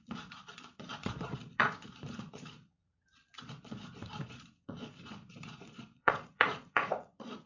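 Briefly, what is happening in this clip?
Pestle knocking and grinding in a mortar (Indonesian cobek and ulekan), pounding a moist paste of red chili, garlic and candlenut.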